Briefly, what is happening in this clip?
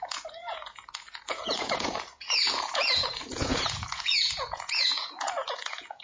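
A feeding flock of rose-ringed parakeets calling in short, shrill squawks and chirps, over a constant patter of sharp clicks from beaks pecking and cracking grain on the hard ground. A few low thumps come in between.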